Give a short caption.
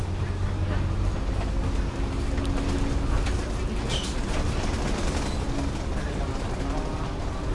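Double-decker bus engine and drivetrain running as the bus drives along, heard from inside on the upper deck.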